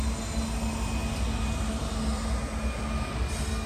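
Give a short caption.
BNSF freight train's diesel locomotives running with a steady heavy rumble.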